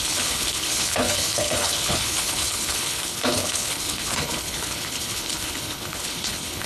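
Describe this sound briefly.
Sliced onion and garlic sizzling steadily in oil in a frying pan, with a spatula stirring and knocking against the pan a few times.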